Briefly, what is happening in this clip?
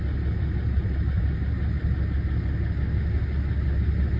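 A steady low rumble with no clear pitch, even in loudness throughout.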